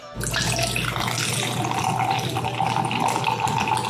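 Energy drink poured from a can into a plastic tumbler: a steady splashing pour that starts about half a second in and runs on.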